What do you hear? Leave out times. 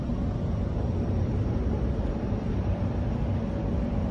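Steady low rumble with a faint steady hum, heard on a ship's open deck.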